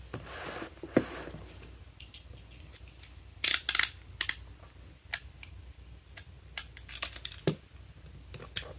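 Objects being handled in the lap: a soft rustle near the start, then scattered sharp clicks and taps, a short cluster of louder ones about four seconds in.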